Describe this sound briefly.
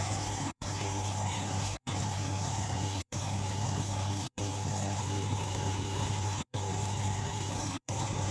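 Hydraulic hay baler's power unit (motor, pump and oil-cooler fan) running steadily with a low hum.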